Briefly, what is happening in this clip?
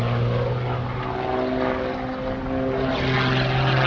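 MXS-RH single-engine propeller aerobatic plane flying aerobatics, its engine and propeller note shifting up and down in pitch as it manoeuvres.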